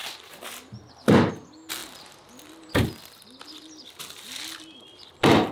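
Foil-wrapped ox hooves knocking down into a metal roasting tray: three knocks, the loudest about a second in and another near the end, after a little foil crinkling. Behind them a dove coos softly, about twice a second, with faint bird chirps.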